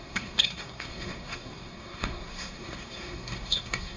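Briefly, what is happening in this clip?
Screwdriver backing wood screws out of a small wooden block, with scattered light clicks and ticks of the metal tool and the handled wood.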